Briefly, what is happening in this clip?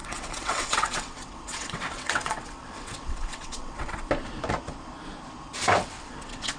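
Trading-card packs being opened by hand: foil pack wrappers torn and crinkled in quiet, short rustling bursts scattered throughout.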